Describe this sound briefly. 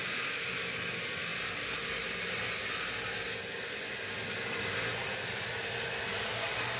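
Steady whirring of a model train's small electric motor and gearing with a hiss of running gear, heard up close.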